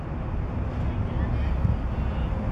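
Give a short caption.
Distant shouts of youth football players and spectators over a steady low rumble.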